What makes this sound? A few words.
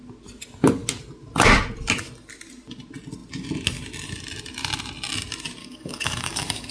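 pry tool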